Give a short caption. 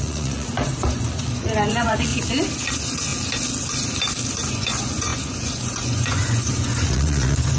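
Green chillies frying in hot oil in a small pan, crackling and spattering, with a spoon stirring and scraping against the pan.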